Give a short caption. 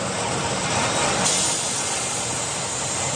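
Compressed air hissing from an air nozzle.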